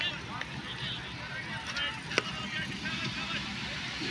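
GEU-20 diesel-electric locomotive approaching from a distance: a low steady rumble. Many short high chirps sound over it, with one sharp click about two and a half seconds in.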